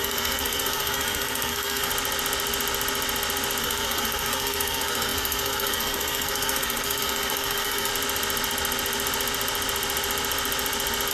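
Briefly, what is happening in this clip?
Steady hum and whir of a running film projector, with a constant hiss.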